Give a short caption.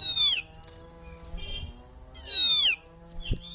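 Oriental magpie-robin (kacer) singing.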